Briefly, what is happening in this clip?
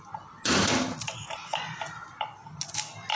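Clicks and small rattles of a refrigerant charging hose and its brass fitting being handled and fitted onto an air conditioner's service valve.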